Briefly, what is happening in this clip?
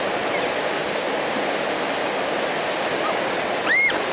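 Whitewater rapid rushing steadily: churning standing waves in a desert river.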